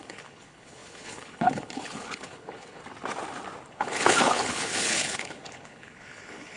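Footsteps on a stony, leaf-littered forest floor and leaves rustling as undergrowth is brushed past, with a sharp rustle about one and a half seconds in and a louder, longer rustle about four seconds in.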